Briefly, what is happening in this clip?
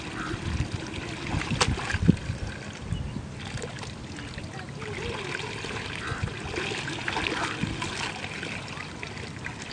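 Hands digging and sloshing in wet mud and shallow water, with squelches and a few louder splashes.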